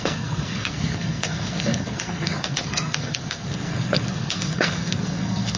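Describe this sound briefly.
A person eating stir-fried noodles with chopsticks, close to the microphone: irregular sharp clicks from chewing and slurping, over a steady low hum.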